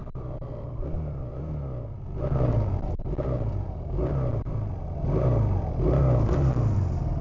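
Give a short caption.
Honda CD185's small four-stroke parallel-twin engine running as the bike is ridden, its pitch rising and falling over and over.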